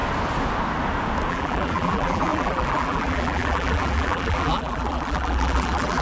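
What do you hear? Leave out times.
City street traffic noise, a steady rush of passing cars.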